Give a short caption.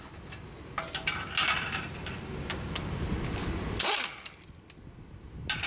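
Pneumatic impact wrench spinning lug nuts off a pickup truck wheel in about five short loud bursts, some ending with a falling whine as the tool spins down.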